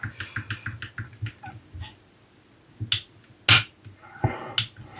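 Sharp plastic clicks from handling the field-stripped airsoft Glock 17 gas-blowback pistol's slide and frame. A few separate clicks come about three seconds in, the loudest a moment later, after faint light ticking in the first second and a half.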